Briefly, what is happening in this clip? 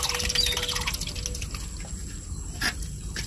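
Water dripping and trickling as a mesh net bag of small catfish is handled in a pot of water.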